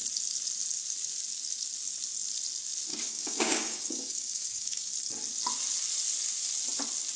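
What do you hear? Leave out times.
Butter and a little ghee sizzling as they melt and foam in a hot non-stick kadhai: a steady frying hiss with a few short pops.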